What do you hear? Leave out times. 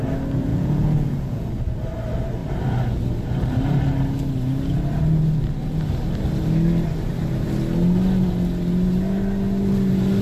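Mk7 VW Golf GTI's turbocharged 2.0-litre four-cylinder heard from inside the cabin while the car is driven hard through a cone course, the engine note climbing under acceleration and falling back again and again as the driver lifts, brakes and shifts.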